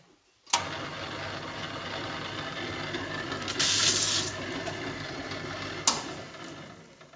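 Electric paper shredder switched on with a click, its motor running steadily. A sheet of paper goes through the cutters about two and a half seconds in with a loud, brief tearing hiss. A second click comes near the end, and the motor then dies away.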